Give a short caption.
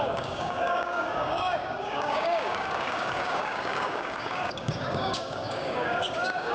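Sound of a basketball game in a gymnasium: continuous crowd voices and chatter, with a basketball bouncing on the court.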